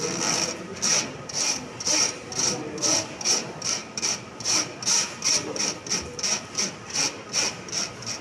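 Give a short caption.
Dry granules being rubbed by hand through the wire mesh of a brass 20-mesh sieve.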